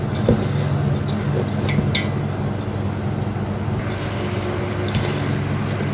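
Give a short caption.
A hand working a coarse mix of jaggery pieces and ground spices in a metal pot: a steady gritty rustling and scraping, with a couple of sharper clicks.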